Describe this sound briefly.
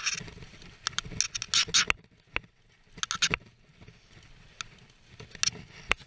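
Mountain bike ridden fast down a dirt forest trail: a steady low rumble from the tyres and rushing air, broken by sharp clicks and rattles of the bike over bumps.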